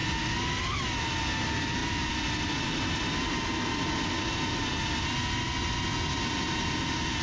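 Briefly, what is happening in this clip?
FPV drone's brushless motors and propellers whining steadily over wind rush, recorded by the GoPro mounted on the drone.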